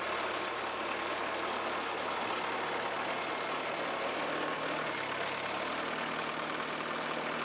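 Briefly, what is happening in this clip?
Wood-Mizer LT40 Super Hydraulic portable band sawmill running under load as its band blade saws through a log, the engine holding a steady pitch.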